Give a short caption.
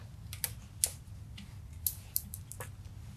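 Irregular sharp clicks from hands working electrical connectors and a zip tie on the motor's wiring harness.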